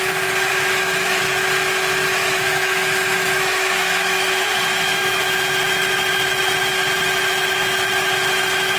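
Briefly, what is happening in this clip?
CNC spindle running steadily with a constant whine as a 1 mm end mill cuts lettering into 4140 alloy steel, over an even hiss of mist coolant spray.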